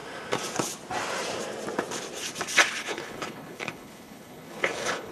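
Soft rustling of paper leaflets and cardboard packaging being handled, with a few light, sharp ticks.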